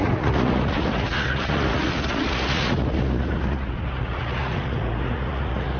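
Loud rushing roar of wind blast on a helmet-mounted camera as the pilot ejects from a Sukhoi Su-25 attack jet. The high hiss in the roar drops away about three seconds in.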